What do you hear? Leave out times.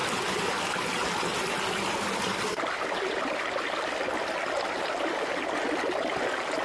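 Shallow stream trickling and splashing over rocks, a steady rush of running water.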